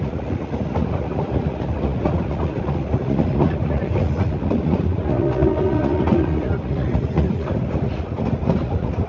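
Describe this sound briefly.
A meter-gauge passenger train heard from inside a coach: steady wheel-and-rail clatter with the clicks of rail joints, and a YDM-4 diesel locomotive working hard as it accelerates.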